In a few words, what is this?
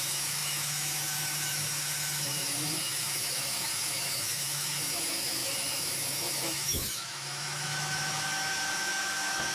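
circular saw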